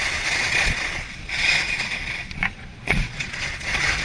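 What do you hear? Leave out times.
Alpine skis carving down groomed snow.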